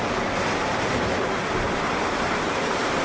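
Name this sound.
tornado wind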